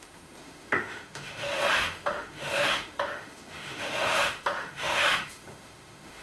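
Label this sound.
hand tool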